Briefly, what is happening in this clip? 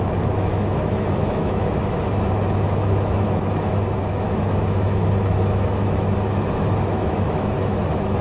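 Steady drone of a BAe ATP's twin turboprop engines and six-bladed propellers in cruise descent, heard inside the cockpit.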